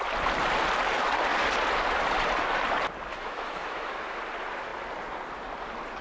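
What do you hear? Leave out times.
Water rushing and splashing along the hull of a sailing yacht under way, in surges that swell and ease.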